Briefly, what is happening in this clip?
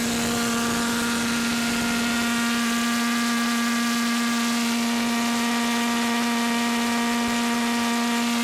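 Beck Technologies 4 lb thrust Thermojet, a valveless pulsejet running on propane: a loud, steady pitched drone rich in overtones.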